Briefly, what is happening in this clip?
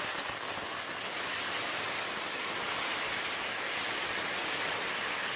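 A very long string of firecrackers (a 250,000-piece string) going off.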